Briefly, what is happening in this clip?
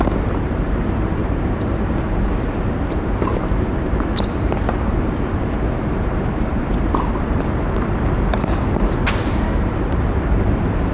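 Tennis rallies on an outdoor hard court.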